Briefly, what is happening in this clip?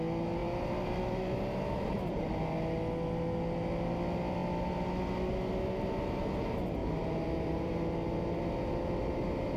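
Porsche 962C race car's twin-turbocharged flat-six, heard from inside the cockpit at racing speed.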